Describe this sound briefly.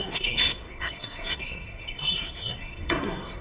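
Caged zebra finches calling.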